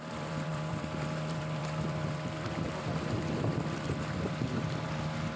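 Motor of a small fishing boat running steadily under way, a constant low hum over a background hiss.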